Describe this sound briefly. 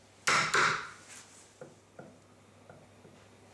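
Hammer tapping a wood chisel into the edge of a timber door, scoring a groove along the pencil outline to rebate the latch's front plate.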